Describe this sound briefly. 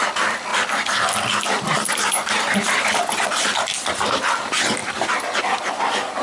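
Two Labrador Retrievers play-fighting, their wrestling on the carpet full of quick scuffles, snaps and clicks. The sound eases off briefly near the three-quarter mark before picking up again.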